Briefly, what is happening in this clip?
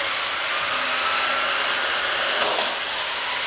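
Two K'Nex orange speed booster motors whirring steadily as the toy coaster car laps the track.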